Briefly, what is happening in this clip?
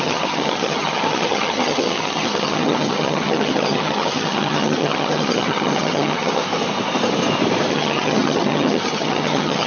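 Electric locomotive's horn sounding a long multi-tone blast that drops in pitch as it passes close.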